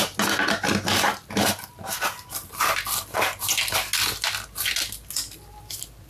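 A red plastic screw cap being twisted tightly onto a plastic jar of olives, with the jars handled by a gloved hand: quick crackling and scraping ticks of plastic on plastic, dense for about five seconds and then thinning to a few.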